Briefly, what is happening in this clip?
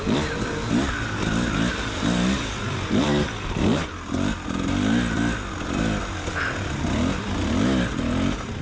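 Beta RR enduro motorcycle engine being ridden hard over rough muddy ground, its revs rising and falling over and over as the throttle is worked.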